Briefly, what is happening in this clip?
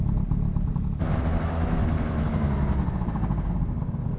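Honda Motocompo scooter's small two-stroke engine running under throttle while riding, its pitch rising and falling in long sweeps.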